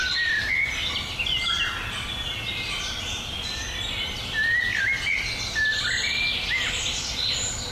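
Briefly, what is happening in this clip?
Several songbirds singing and calling over one another in a woodland chorus: many short, quick, rising and falling phrases, with a few sharp clicks in the later part.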